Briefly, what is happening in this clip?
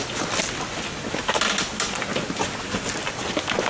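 Scattered footsteps and shuffling of a group of people moving slowly.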